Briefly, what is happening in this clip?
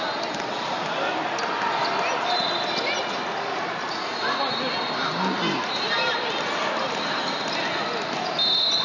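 A basketball being dribbled on a hard court, over a steady din of voices in a large echoing hall, with short high squeaks now and then.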